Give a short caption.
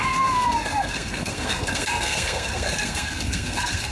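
A motor vehicle's engine drones steadily while following a two-bull racing cart at speed on a dirt track.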